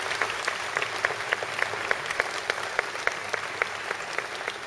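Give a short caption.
Audience applauding.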